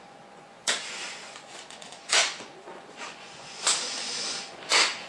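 Open-hand slaps to the face: four sharp smacks, each a second or so after the last.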